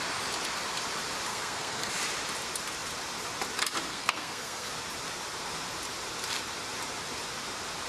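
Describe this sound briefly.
Steady hiss of falling rain, with scattered light clicks and taps of hand tools as a car's air intake is unbolted.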